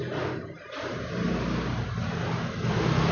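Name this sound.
background noise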